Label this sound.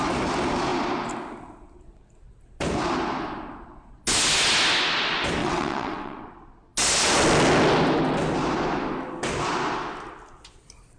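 rifle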